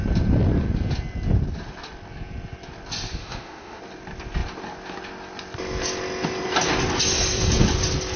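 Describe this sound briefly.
Sheep being handled through a metal sheep weighing and drafting crate: irregular knocks and rattles of the crate and its gates.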